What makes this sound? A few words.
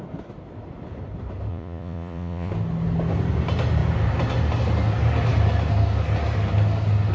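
diesel train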